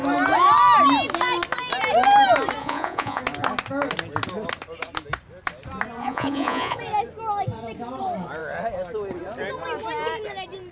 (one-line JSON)
{"title": "neoscenes: with the home team", "latitude": "42.28", "longitude": "-74.57", "altitude": "451", "timezone": "GMT+1"}